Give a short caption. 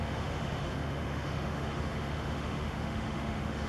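Steady low engine drone of a container ship under way, mixed with wind noise on the microphone.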